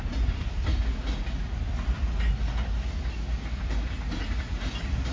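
Freight train of loaded gondola cars rolling past, a steady low rumble with irregular sharp clicks and clanks every half second or so.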